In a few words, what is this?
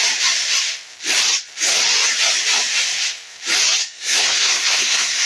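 winnowing tray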